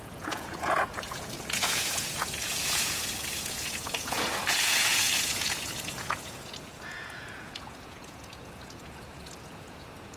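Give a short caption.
Water trickling from a small jet into a stone fountain basin.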